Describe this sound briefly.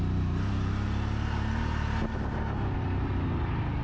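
Off-road vehicle's engine running steadily while driving across a salt pan.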